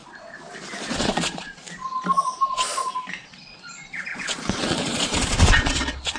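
Tui: scattered clicks and short whistles, with one held whistle about two seconds in, then loud wingbeats as more tui fly in and land. The wing noise is loudest at the very end.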